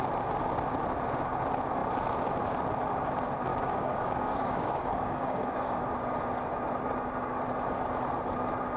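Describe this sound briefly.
A road vehicle travelling at a steady speed: a constant engine hum with a dense rushing of road and wind noise, unchanging throughout.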